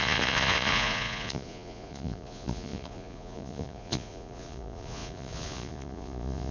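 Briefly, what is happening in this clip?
Vauxhall Corsa hatchback's engine running at low revs as the car moves slowly, its note wavering a little.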